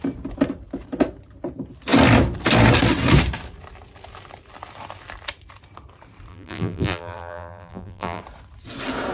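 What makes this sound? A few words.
cordless drill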